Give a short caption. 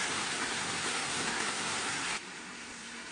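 Rushing river water, a loud steady roar of white-water rapids.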